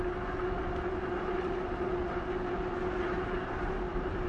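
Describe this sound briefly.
Lectric XP e-bike's hub motor whining at a steady pitch under a constant rush of wind and tyre noise while riding.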